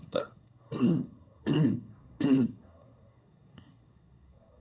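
A man coughing and clearing his throat three times in quick succession, each cough a short burst with a falling pitch.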